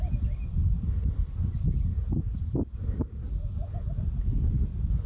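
A small bird chirping repeatedly in short, high notes over a loud, steady low rumble, with a few sharp knocks.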